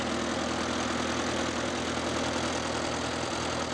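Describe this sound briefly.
Four-cylinder engine of a 1936 Allis-Chalmers tractor, just started, running steadily.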